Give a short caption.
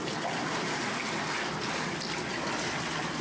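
Water trickling and splashing close beside a paddled kayak: drips and small splashes from the paddle strokes over a steady wash of water.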